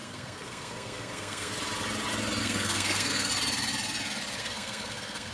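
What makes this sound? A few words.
vehicle engine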